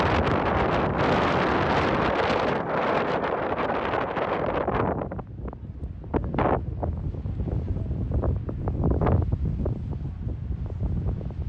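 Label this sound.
wind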